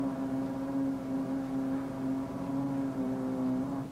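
A steady low hum with several pitched overtones, like a running machine or appliance, that cuts off suddenly at the end.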